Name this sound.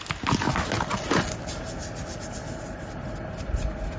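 plastic bag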